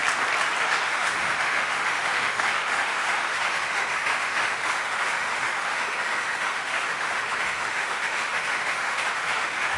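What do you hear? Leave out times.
Large audience applauding without a break, a long ovation.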